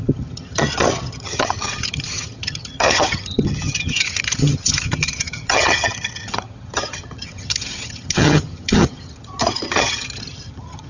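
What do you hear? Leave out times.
Spray-paint art being worked by hand: a card mask and tools handled against the painting surface with a string of clicks, clinks and scrapes.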